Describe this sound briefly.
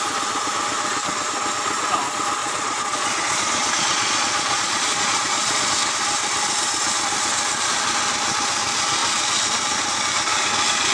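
Band saw running steadily, its blade cutting through thick wooden blanks as curved chair legs are sawn out. A constant motor hum sits under a higher sawing hiss that grows and fades in long stretches as the wood is fed through.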